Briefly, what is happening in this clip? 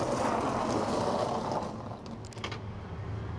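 Minivan rolling onto a gravel driveway.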